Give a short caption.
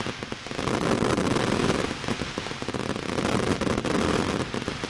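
Consumer fireworks firing a continuous, dense barrage of rapid crackling reports, with no break.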